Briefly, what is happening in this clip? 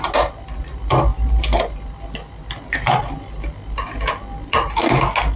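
Knitting needles clicking against each other in irregular little clusters while stitches of a neckline border are worked.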